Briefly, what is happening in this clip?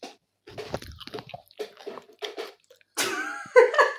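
Boiled eggs knocking and clinking inside a glass jar as it is handled and its screw lid is taken off: a scatter of small knocks and rattles.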